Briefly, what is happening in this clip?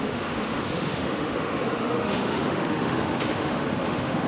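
Steady rushing outdoor background noise that swells and fades slowly, with a few faint clicks.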